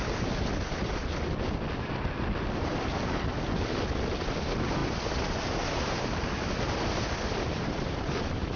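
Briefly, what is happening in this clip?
Heavy, steady wind noise buffeting the microphone of a camera mounted on the outside of a 2016 Subaru WRX STI as it drives a dirt rallycross course, with the car's tyre and engine noise mixed in underneath.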